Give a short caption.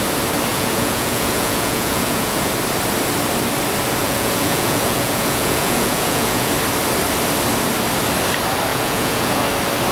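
Beam saw machinery running steadily: an even, loud rushing noise with a faint low hum, unchanged throughout.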